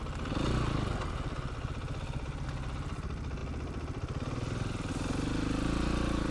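Dirt bike engine running at low speed as the bike rolls along, with a brief rise in revs about half a second in and the revs climbing again near the end.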